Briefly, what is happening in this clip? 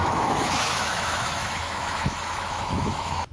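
Wind buffeting the microphone, with a vehicle going by on the road.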